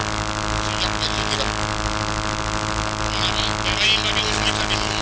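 A steady droning hum under the scattered voices of an outdoor crowd, with a short, louder burst of voices about four seconds in.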